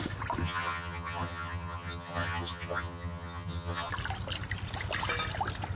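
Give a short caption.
Hands working in a metal basin of water: irregular small splashes, drips and sloshing, with a few light clicks.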